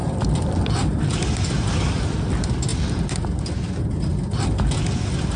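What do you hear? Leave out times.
Wood fire crackling.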